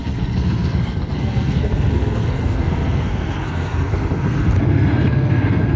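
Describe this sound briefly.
Stand-up jet ski engine running as the craft pulls away across the water.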